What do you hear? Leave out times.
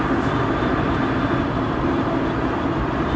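Steady cabin noise inside a first-generation Honda Insight driving on a circuit: its 1.0-litre three-cylinder engine running at an even pace under road and wind noise, with no revving or gear changes heard.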